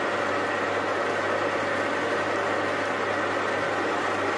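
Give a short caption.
Lathe running steadily, its motor and drive giving a hum with several steady tones under a hiss.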